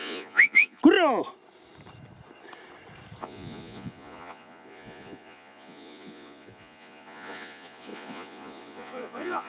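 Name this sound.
shout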